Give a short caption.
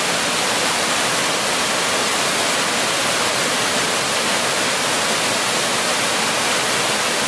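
Small waterfall cascading down a rock face and splashing over boulders: a steady, even rush of falling water.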